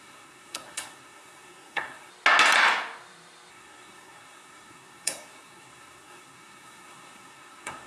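Small hammer striking a steel punch against a Remington 700 bolt's firing pin assembly: a few light taps, then a loud quick cluster of blows about two and a half seconds in, followed by a couple of single metallic knocks.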